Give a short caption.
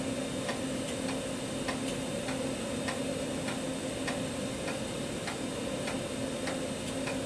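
A 5.25-inch floppy drive formatting a 360K diskette.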